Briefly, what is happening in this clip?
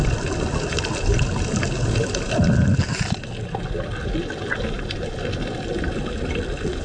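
Underwater water noise picked up by a camera below the surface.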